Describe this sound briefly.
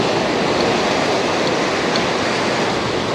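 Waves breaking and washing against the boulders of a rock breakwater: a steady rush of surf.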